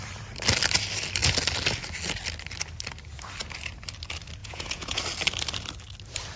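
Small cooking fire crackling and hissing under a steel pot of water with ramen noodles in it, with dense irregular pops, busiest about a half to two and a half seconds in.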